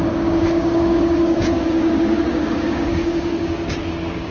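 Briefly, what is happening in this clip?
EP07 electric locomotive pulling away with a train.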